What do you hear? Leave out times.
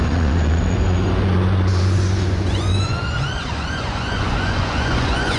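Fiat Ducato ambulance's siren over road traffic noise.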